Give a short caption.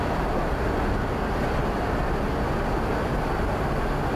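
Steady, loud diesel rumble of buses running on a ferry's enclosed vehicle deck, with one coach creeping forward between the parked buses.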